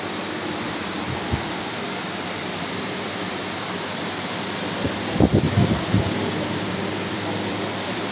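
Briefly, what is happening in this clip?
Steady room hiss like a fan or air conditioner running.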